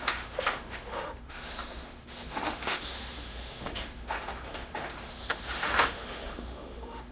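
Plastic spatula scraping and knocking inside a stainless steel pot as pudding is scooped out, a run of small clicks and scrapes with the loudest knock about five and a half seconds in.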